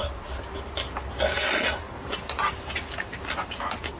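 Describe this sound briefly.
Close-up eating sounds of ramen and green-onion kimchi: scattered small clicks and chewing.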